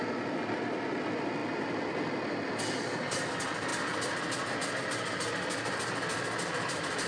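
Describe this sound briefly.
Loud, dense wall of distorted electric guitar through an amplifier, droning steadily without a clear beat.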